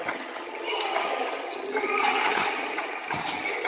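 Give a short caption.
Table tennis balls clicking off rubber paddles and the table in quick rallies at more than one table, with voices talking.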